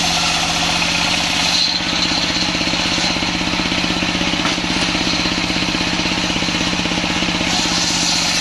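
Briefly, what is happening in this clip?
A stationary diesel engine running steadily, driving a large circular sawmill blade that rips lengthwise through a kantil-wood log. The blade's cutting hiss swells and fades several times as the log is pushed through the saw.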